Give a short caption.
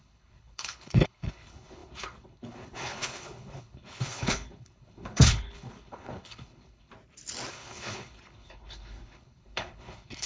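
Clicks, taps and knocks of a screwdriver and gloved hands working on a bare steel desktop PC chassis while the front USB and audio panel is worked free.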